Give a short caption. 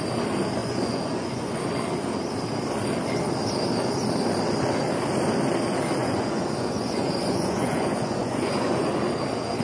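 Handheld gas torch on a butane-mix canister burning with a steady hiss and a faint high whistle as it is played over crème brûlée custard.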